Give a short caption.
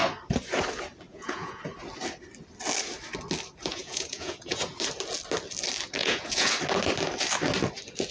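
Packaging crinkling and tearing as it is unwrapped by hand, in irregular crackly rustles with a few sharper rips.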